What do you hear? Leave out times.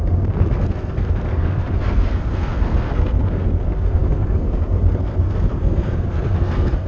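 Wind buffeting the microphone during a fast downhill bicycle ride.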